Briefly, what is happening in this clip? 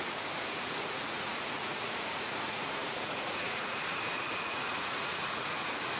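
Steady hiss of outdoor background noise.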